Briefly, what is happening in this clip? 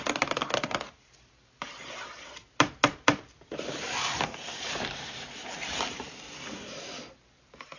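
Hands handling a cardboard advent calendar: many sharp fingernail taps and clicks on the cardboard, with stretches of scraping and rustling as its little doors are pushed open.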